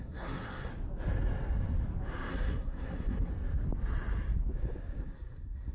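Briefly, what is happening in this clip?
A trail runner's heavy, labouring breathing and footsteps on a steep rocky climb, with loud surges of breath as he nears the top out of breath.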